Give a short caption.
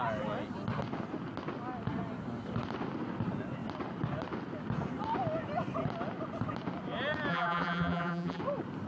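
Aerial firework shells bursting in a display, an irregular run of sharp bangs and crackles with a few louder reports.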